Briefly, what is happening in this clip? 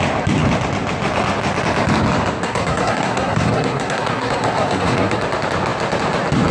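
Batteria, a ground-laid chain of firecrackers, going off in a rapid continuous rattle of bangs.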